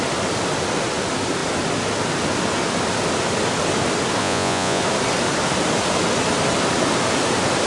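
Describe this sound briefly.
Waterfall: a steady rush of falling water.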